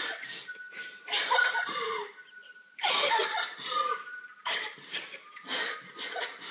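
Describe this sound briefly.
A young woman sobbing, in about six separate bursts of gasping, choked crying breaths.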